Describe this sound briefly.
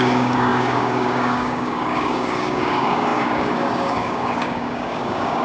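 Cessna 402B's twin piston engines and propellers running at high power as the aircraft rolls past on its takeoff run.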